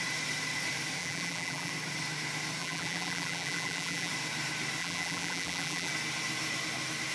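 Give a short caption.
Sawmill saw machinery running steadily, a constant mechanical hum with a high whine.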